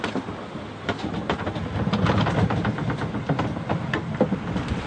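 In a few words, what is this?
ocean waves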